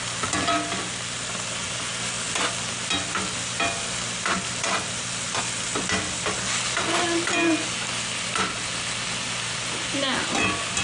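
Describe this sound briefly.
Hamburger patties, onions and mushrooms sizzling steadily in a cast iron skillet, with irregular clicks and scrapes of a slotted spatula pushing the vegetables around the pan.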